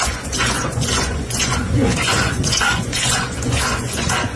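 Cow being milked by hand: squirts of milk hitting a plastic bucket in a steady rhythm, about two a second.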